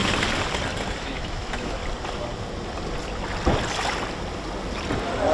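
Storm wind and rain making a steady noisy rush, with wind buffeting the microphone, and one brief knock about three and a half seconds in.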